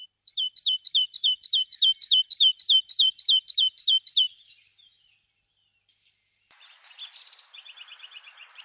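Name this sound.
songbird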